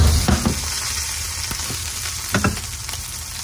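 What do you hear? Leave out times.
Ribeye steak sizzling in oil in a hot stainless steel skillet fresh from under the broiler.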